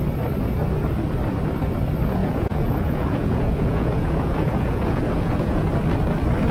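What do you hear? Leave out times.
Harley-Davidson Sportster 883's air-cooled V-twin engine running steadily on the move, under a constant rush of wind over the rider's helmet.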